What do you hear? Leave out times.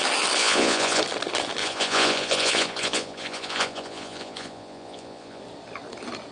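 Plastic Doritos chip bag being handled and pulled open, crinkling loudly in two spells.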